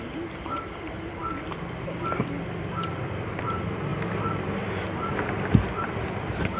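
Insects trilling steadily at a high pitch, with a bird repeating a short single note about every two-thirds of a second. A few soft clicks and one low knock come in between.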